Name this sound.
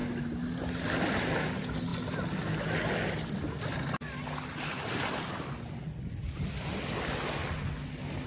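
lake waves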